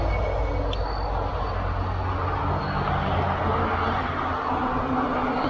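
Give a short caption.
A Lectric XP 2.0 e-bike being ridden: steady wind noise on the handlebar-mounted microphone and the tyres rumbling on the path.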